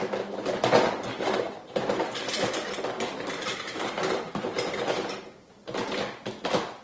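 Small plastic toy animals clicking and rattling as they are handled and sorted through, a quick, irregular run of knocks that pauses briefly near the end and starts again.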